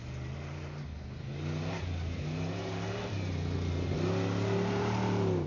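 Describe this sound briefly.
Tomcat off-road rally car engine revving hard on a dirt track, its pitch rising and falling several times as the driver works the throttle and gears.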